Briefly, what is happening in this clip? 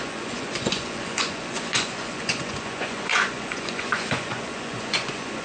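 Irregular ticks and clicks, about a dozen.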